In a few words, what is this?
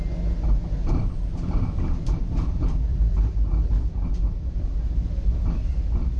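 streetcar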